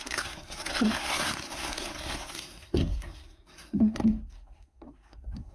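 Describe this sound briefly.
Tissue paper crinkling and rustling as a pair of sneakers is pulled out of its wrapping, with several dull thumps along the way.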